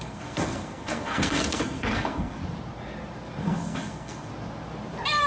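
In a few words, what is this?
cat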